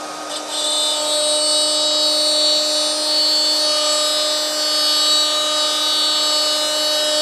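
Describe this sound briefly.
Router table with a vacuum dust extractor.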